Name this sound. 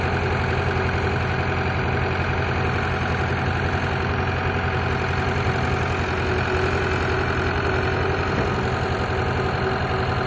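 tractor engine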